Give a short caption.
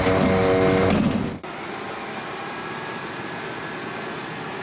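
Rear-loading refuse truck running with its Zöller hydraulic bin lifter working: a steady whine with repeated knocks and clatter as plastic wheelie bins are lifted and tipped into the hopper.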